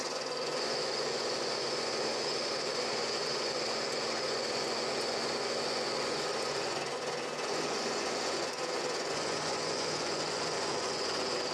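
Bridgeport milling machine running with its end mill cutting a step into a metal blank: a steady high-pitched cutting whine over the machine's hum, dipping briefly about eight and a half seconds in.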